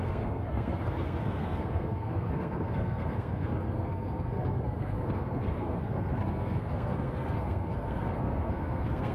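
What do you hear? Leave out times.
Motorcycle running at a steady cruising speed, its engine drone mixed with steady wind rushing over the microphone.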